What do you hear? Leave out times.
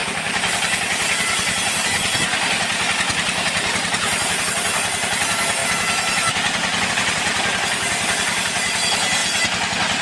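Sawmill band saw running steadily while sawing mahogany: a constant mechanical drone with a fast low pulse under the hiss of the blade.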